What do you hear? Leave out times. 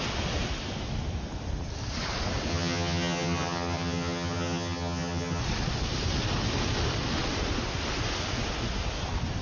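Wind buffeting the microphone with a steady low rumble, over the hiss of surf washing on the beach that swells and fades a few times.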